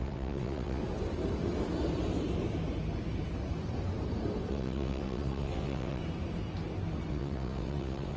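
Freight train cars, mostly autoracks, rolling past close by: a steady rumble of steel wheels on the rails.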